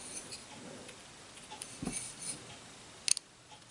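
Small light scrapes and clicks from a screwdriver tip working at the tiny rotor and stator of a quartz clock movement's stepper motor, with a low knock about two seconds in and one sharp click, the loudest sound, just past three seconds in.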